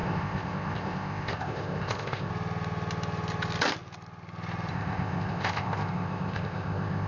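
Engine-driven hydraulic log splitter running steadily while its wedge forces through a log, the wood crackling and splintering, with one loud crack about three and a half seconds in.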